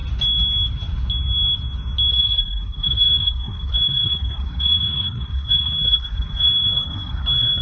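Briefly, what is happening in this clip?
School bus backup alarm beeping.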